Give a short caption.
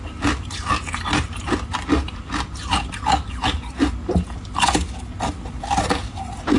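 Close-miked crunching and chewing of frozen matcha ice, mixed with a thin slab of ice scraping through a bowl of crumbly frozen matcha. It is a dense, irregular run of short crisp crunches and scrapes with no pauses.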